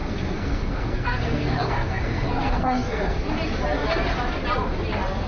New Taipei City, Taiwan - SoundWalk